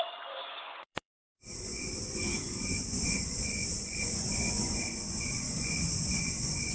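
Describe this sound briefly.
A few bird chirps, cut off by a click and a moment of silence.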